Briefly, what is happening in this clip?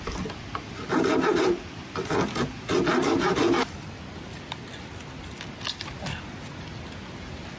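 Hand saw cutting through a wooden board, stroke after stroke.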